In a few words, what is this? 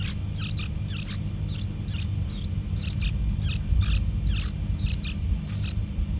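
bird chicks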